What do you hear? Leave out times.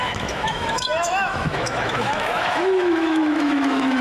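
Basketball game sound: the ball bouncing on a hardwood court, sneakers squeaking and players and crowd calling out.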